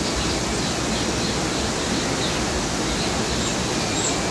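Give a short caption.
Steady, even outdoor background noise with faint, scattered bird chirps above it.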